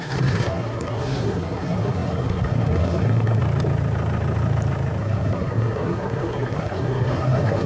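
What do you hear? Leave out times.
A few clicks.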